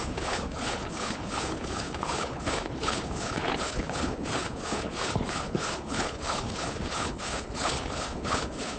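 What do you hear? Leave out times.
Footsteps in snow.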